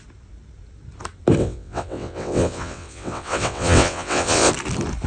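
Crinkling and rustling of packaging as a hand rummages in a fabric tote bag, after one sharp knock about one and a half seconds in.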